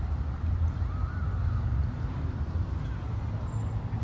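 Steady low rumble of outdoor urban background noise, with a faint short high whine about a second in.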